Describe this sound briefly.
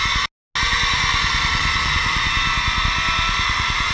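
Chainsaw running at full speed as it cuts through a dry apricot stump and its roots.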